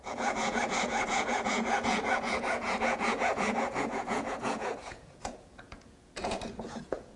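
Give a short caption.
Hand saw cutting dovetails in a wooden board, keeping to the waste side of the knifed line.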